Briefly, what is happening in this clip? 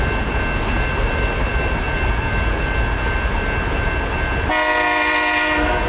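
Freight train rumbling through a grade crossing while the crossing bells ring steadily.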